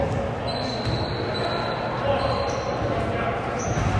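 Live basketball game sound in a gym hall: a ball dribbled on the hardwood court, with indistinct voices of players and spectators echoing in the hall.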